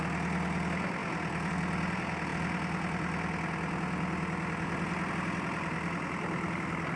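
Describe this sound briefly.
JCB backhoe loader's diesel engine running steadily under the work of the backhoe arm as it digs and lifts a bucket of rubble.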